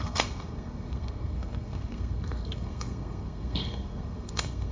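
A few sharp, separate clicks and cracks of seafood shells being broken apart by hand, over a low steady room hum.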